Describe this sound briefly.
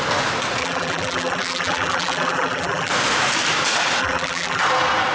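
Ice hockey play at the rink: a steady hiss of skates and rink noise with several sharp clacks of sticks and puck.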